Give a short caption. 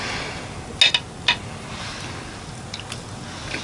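Metal forks clinking against a ceramic plate as they dig into a puff-pastry-topped pie.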